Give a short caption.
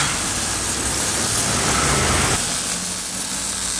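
Electric welding arc crackling and hissing steadily as a weld bead is run.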